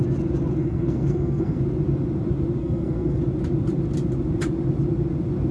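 Airliner cabin noise in cruise: a steady, loud low rumble of engines and airflow. A few faint clicks sound about three and a half to four and a half seconds in.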